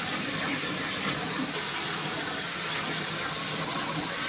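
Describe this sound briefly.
CNC plasma torch on a JD Squared 5x10 MAD table cutting steel plate: a loud, steady hiss of the plasma arc and its air stream, without a break.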